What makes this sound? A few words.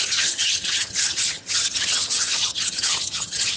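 chewing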